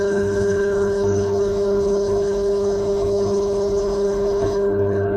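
Haas VF-2SS CNC mill spindle running while an end mill cuts 6061 aluminium, giving a steady whining hum with several held tones.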